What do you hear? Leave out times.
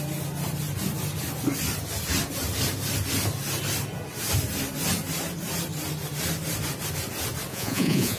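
A chalkboard being wiped with a blackboard duster.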